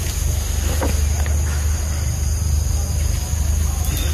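Forest ambience: a steady high insect drone over a steady low rumble, with a few faint clicks about a second in and again near four seconds.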